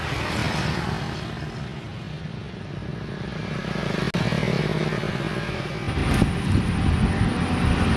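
Motor traffic on a main road: a steady engine drone that swells louder over the last few seconds as a vehicle passes close.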